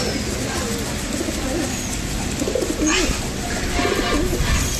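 Domestic pigeons cooing in their nest-box lofts: low, wavering coos that come and go through the second half, with a short rustle about three seconds in.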